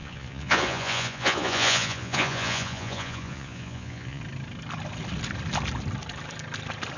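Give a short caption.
Sea water sloshing and splashing close to the microphone as swimmers move at the surface, over a low steady rumble.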